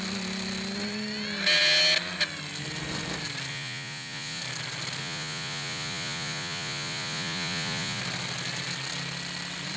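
Quadcopter's electric motors and propellers whining as heard from its onboard camera, several pitches sliding up and down as the throttle changes through the turns; the propellers are not yet balanced. A brief, very loud burst of noise cuts in about two seconds in, with a click just after.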